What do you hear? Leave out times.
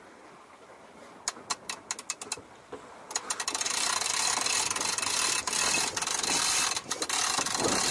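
Sailboat cockpit winch clicking as the sheet is hauled in during a tack.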